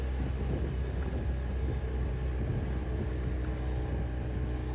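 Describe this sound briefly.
Small motorboat's engine running steadily at an even speed, a loud low drone.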